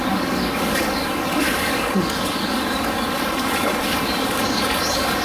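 Steady outdoor background noise with faint, brief bird chirps scattered through it and no clear foreground sound.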